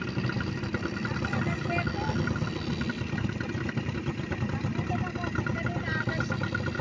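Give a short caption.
Motorbike engines running steadily, with people talking faintly in the background.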